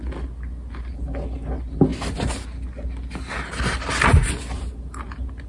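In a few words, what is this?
chewing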